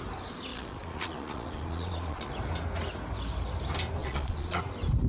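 Wire grill basket of pork pieces clinking and scraping against a steel charcoal grill as it is set down, with scattered light metal ticks over a steady low rumble; a heavy low thump comes near the end.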